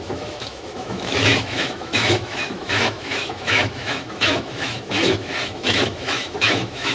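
Hand saw cutting with steady back-and-forth strokes, about three a second, a rasping sound that starts about a second in.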